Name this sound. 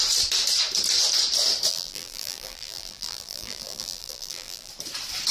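dog claws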